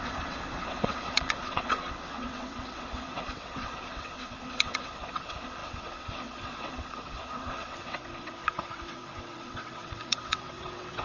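Mountain bike rolling along a trail: steady tyre and drivetrain noise with scattered clicks, knocks and rattles as the bike goes over bumps.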